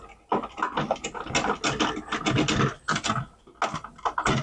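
Irregular clicks, taps and rattles of plastic and metal parts being handled by hand inside an opened Sony CDP-CX355 CD changer, as cables and parts are fitted back in place.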